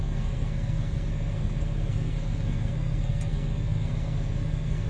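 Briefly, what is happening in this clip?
Heavy diesel engines of a Cat 6020B hydraulic mining shovel and a Cat 777E haul truck running during loading: a deep, even drone with a steady hum above it.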